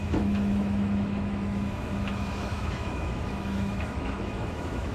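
Rollback tow truck running with its hydraulic bed in use, giving a steady engine drone with a thin steady whine above it and a couple of light clicks.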